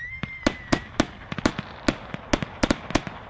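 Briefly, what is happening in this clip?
Consumer fireworks batteries firing.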